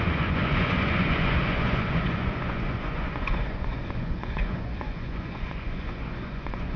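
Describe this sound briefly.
Steady rushing and rumbling noise from a bicycle-mounted GoPro camera on the move.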